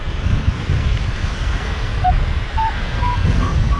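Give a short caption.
Wind rushing over the microphone in flight under a paraglider, with a variometer beeping its climb tone: a string of short beeps that rise and fall in pitch as the lift changes, pausing now and then.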